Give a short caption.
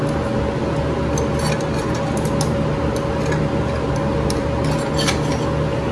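Light metallic clicks and clinks of clutch steels and friction plates being hooked out of a Harley-Davidson Shovelhead's clutch basket with a pick tool.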